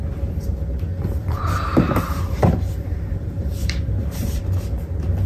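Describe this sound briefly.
Packaging of a product box being opened and handled.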